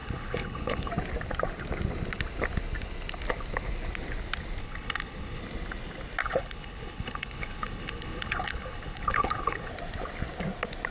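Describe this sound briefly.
Water sound heard underwater on a snorkel swim.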